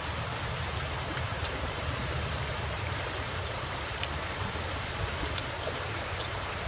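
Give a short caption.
A shallow river running over rocks: a steady rushing of flowing water, with a few small sharp clicks scattered through it.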